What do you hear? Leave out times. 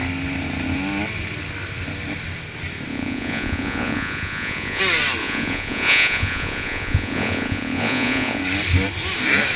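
Dirt bike engine revving hard and falling off over and over.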